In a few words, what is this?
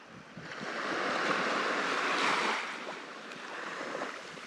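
waves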